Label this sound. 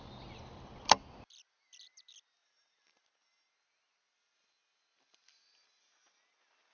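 water splash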